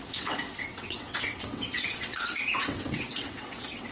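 Indian Runner, Swedish and Cayuga ducklings paddling and splashing in shallow bathtub water, with small scattered splashes and drips and a few short rising peeps.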